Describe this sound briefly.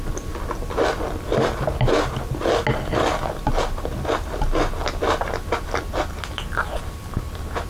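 Close-miked eating sounds: continuous chewing and crunching of an Oreo cookie and spoonfuls of strawberry milk shaved ice with crunchy snacks.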